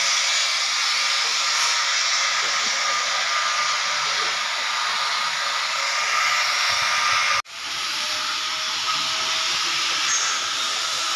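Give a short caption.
Handheld angle grinder with a cut-off disc cutting through a steel section, a loud steady grinding whine.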